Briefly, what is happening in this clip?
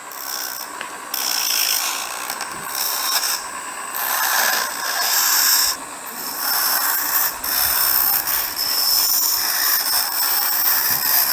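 Dremel rotary tool running at low speed with a grinding stone, a steady high whine, while the small metal spout of a soap dispenser pump is pressed against the spinning stone again and again. The grinding of the chrome-plated metal swells and fades with each touch, preparing the surface for soldering.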